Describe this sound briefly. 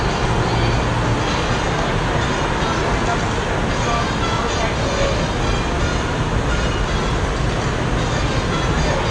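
Steady background noise with a low rumble and indistinct voices.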